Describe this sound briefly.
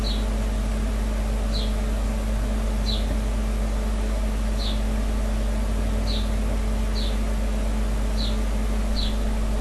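Steady low electrical hum and hiss of room and microphone background.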